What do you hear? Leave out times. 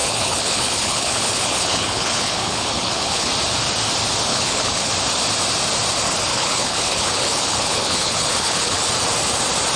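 Floodwater pouring through a reservoir dam's opened spillway shutters, churning in a steady, loud rush of water.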